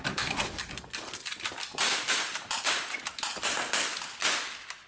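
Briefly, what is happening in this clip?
Gunfire.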